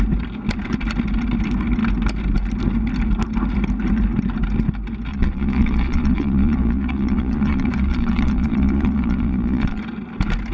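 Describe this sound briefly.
Mountain bike front tyre rolling fast over a loose gravel trail, heard from a camera mounted low on the frame next to the tyre: a steady loud rumble with many sharp clicks and rattles of stones and bike parts. The noise drops briefly a few times.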